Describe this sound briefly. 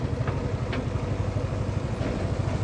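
Diesel engine of a JCB 3DX Xtra backhoe loader.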